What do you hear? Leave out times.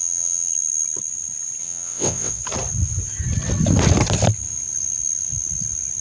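Outdoor rural ambience: a steady high-pitched insect drone throughout, with a bird calling in short rapid series of chirps now and then. Low bumps, rustles and a few sharp clicks come from the camera being moved and leaves being handled.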